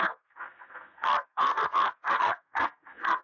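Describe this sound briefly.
Hog dogs baying a wild hog.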